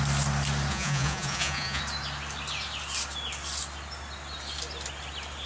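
A vehicle's engine hum fading away over the first two seconds or so, then birds chirping and twittering in short high calls, with a few light clicks.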